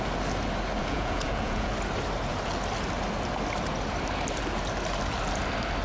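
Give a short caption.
A large cruise ship passing close by: a steady low engine rumble mixed with the rush of water along its hull and wake.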